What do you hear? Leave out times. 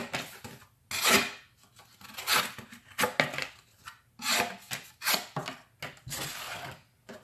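A thin-ground Civivi Dogma folding knife slicing through cardboard and other scrap material.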